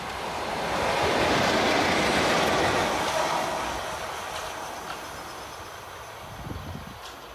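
Class 73 electro-diesel locomotive passing by on the rails, its running and wheel noise swelling to a peak about one and a half seconds in and then fading away over the next few seconds.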